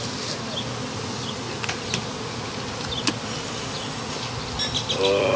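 Many honey bees buzzing in a steady hum around an opened colony that is being removed, with a few light clicks in the middle. A voice starts near the end.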